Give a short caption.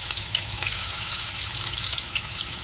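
Chopped onion frying in hot oil in a kadai.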